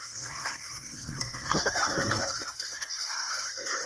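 Yoked pair of bulls wading through a flooded, muddy field, dragging a wooden plank leveller (sohaga): water and mud sloshing and splashing. A low, falling call is heard about halfway through.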